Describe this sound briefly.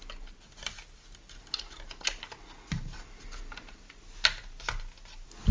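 Plastic parts of a 1/32 scale model aircraft kit being handled and fitted together by hand: scattered light clicks and taps, with a few louder knocks.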